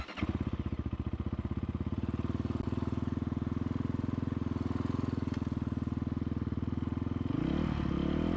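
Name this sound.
motorcycle engine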